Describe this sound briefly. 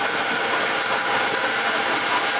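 Bakery dough kneading machine running steadily, its arm turning through flour and dough in a large steel bowl with an even mechanical drone. A few light knocks stand out briefly over it.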